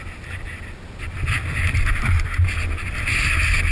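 Wind rushing over the camera's microphone, a low rumble with hiss that builds after about a second, broken by a few short knocks.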